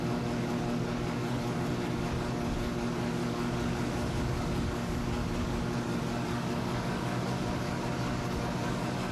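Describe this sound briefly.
Loud, steady machine hum at a constant pitch, with a hiss on top, holding unchanged throughout.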